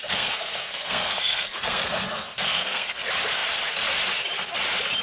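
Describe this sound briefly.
Repeated bat blows smashing an RCA CRT television.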